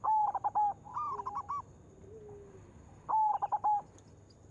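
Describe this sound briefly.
Zebra dove (perkutut) cooing.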